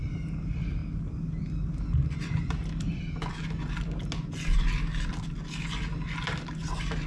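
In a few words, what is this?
spoon stirring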